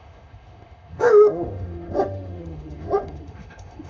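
A dog barking three times, about a second apart, the first one the loudest.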